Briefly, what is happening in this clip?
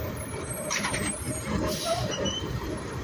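Garbage truck running.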